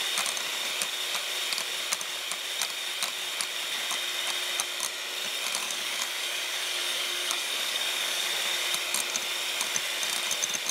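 Electric hand mixer running with a faint, steady whir, its beaters whipping egg yolks and sugar into a thick batter, with many light ticks and squishes from the batter and beaters in a glass bowl.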